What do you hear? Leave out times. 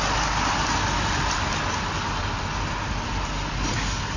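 Steady road traffic rumble from passing cars and motorbikes, with sharp knocks now and then from a large knife chopping into palmyra palm fruits.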